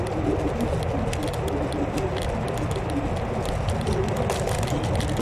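Electric scooter riding along, heard as a steady rumble of wind and tyre noise on the microphone, with scattered small clicks and rattles.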